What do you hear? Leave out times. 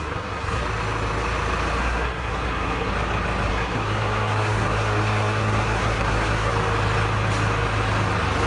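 Diesel engine of an XD926G two-ton wheel loader running under load as it works with its forks. Its speed rises and falls.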